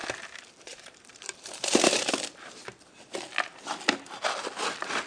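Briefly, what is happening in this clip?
Gravel and dirt backfill poured from plastic cups into a small box around a thin sheet-metal pipe: a run of separate pours, each a gritty rattle and hiss of sliding soil with sharp clicks of stones.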